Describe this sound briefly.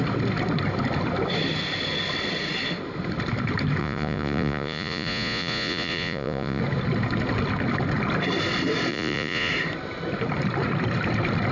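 Scuba regulator breathing underwater.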